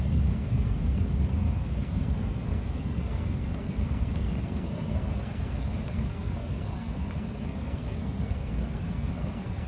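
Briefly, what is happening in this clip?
Steady rain falling in a thunderstorm.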